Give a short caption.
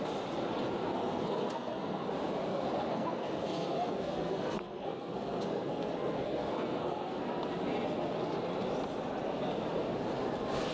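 A crowd of people talking at once: a steady murmur of many voices in a large hall.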